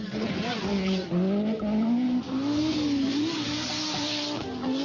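Rally car engine running hard at high revs, its pitch rising and falling, over a steady hiss of tyres on gravel.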